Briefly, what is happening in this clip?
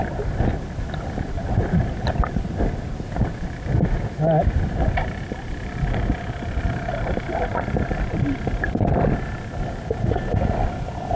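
Muffled underwater sound picked up by a submerged camera: scattered knocks and clicks over a faint steady hum.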